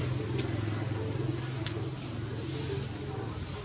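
Insects droning steadily at a high pitch, with a low engine hum underneath that fades out about three seconds in.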